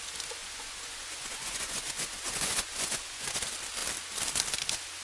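Aluminium foil crinkling and rustling as it is handled: a dense run of crackles that cuts off suddenly near the end.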